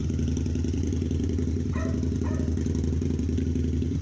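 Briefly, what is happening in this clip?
Harley-Davidson Night Rod's liquid-cooled V-twin engine running steadily at low speed with a sidecar attached.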